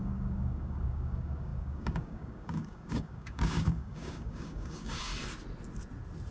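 Motor oil pouring from a plastic jug through a funnel into the engine's fill neck. A low steady flow sound fades after about a second, then come a few clicks and scrapes from the jug and a short hiss past the middle.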